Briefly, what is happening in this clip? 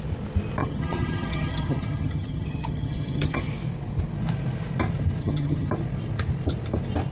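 Irregular sharp knocks and clacks of a rolling pin on a round stone rolling board as flatbread dough is rolled out, over a steady low hum.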